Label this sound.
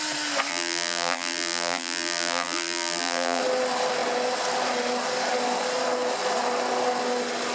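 immersion blender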